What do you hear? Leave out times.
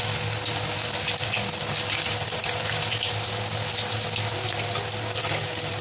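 Pakoras deep-frying in hot oil in a wok: a steady sizzle dotted with sharp crackles and pops, over a low steady hum.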